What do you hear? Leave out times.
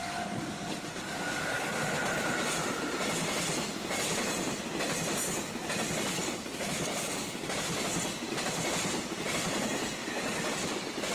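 A level-crossing warning bell rings.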